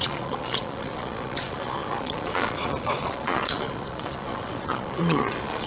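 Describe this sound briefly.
Close-miked chewing and lip-smacking of a person eating.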